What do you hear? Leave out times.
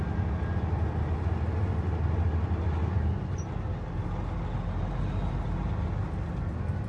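Heavy dump truck's diesel engine heard from inside the cab as the truck drives down a dirt hill road. The engine runs steadily, and its note rises and falls several times.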